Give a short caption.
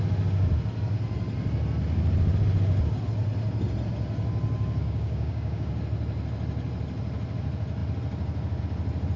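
Caterpillar C13 ACERT diesel of a 2009 NABI 416.15 transit bus, heard from on board with its engine cooling fans off.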